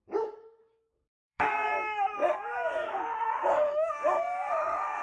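A dog gives one short bark, then after a second's pause a husky howls loudly and continuously, its pitch wavering up and down.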